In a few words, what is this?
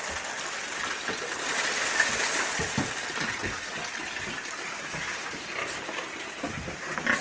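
pouring grain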